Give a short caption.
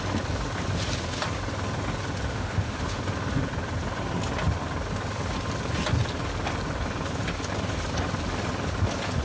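Small red farm tractor's engine running steadily as it hauls a load of harvested corn, with scattered short knocks and rattles over the engine.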